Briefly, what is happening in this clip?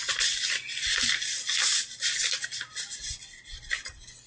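Irregular rustling and scratching of paper handled close to the microphone, with a few soft knocks.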